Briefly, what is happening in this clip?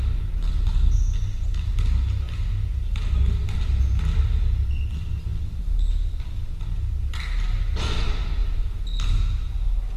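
Basketballs bouncing on a sports hall's wooden floor during play, with short high shoe squeaks and echo from the large hall, over a steady low rumble.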